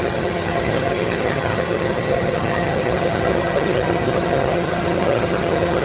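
Steady interior noise on the flight deck of a C-5M Super Galaxy: an even hiss of airflow and machinery with several steady humming tones underneath.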